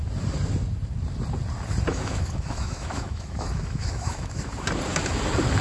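Wind buffeting the microphone in a steady low rumble, with faint rustling and a few soft knocks as the nylon fabric and frame of a flip-over ice shelter are handled.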